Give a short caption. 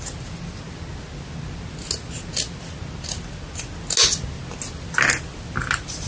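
Small scissors snipping thin grey cardboard, cutting a small square into triangles: a scattered series of quiet, sharp snips.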